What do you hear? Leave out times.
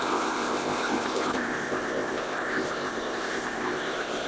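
Shallow creek running.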